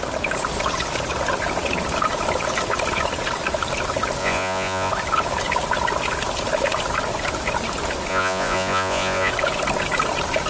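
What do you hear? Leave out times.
River water flowing with a steady trickling, babbling sound.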